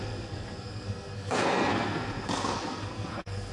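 A tennis ball struck hard by a racket, a sharp loud pop echoing through an indoor hall. A fainter second ball impact follows about a second later.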